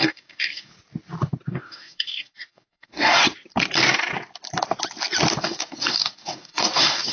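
Foil wrapper of a trading card pack being torn open and crinkled: a few soft taps at first, then from about three seconds in a dense run of crackling rips.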